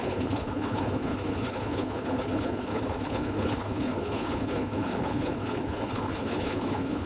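Long cotton wick making machine running steadily, a constant motor hum with a rough mechanical noise over it as it rolls cotton into wicks.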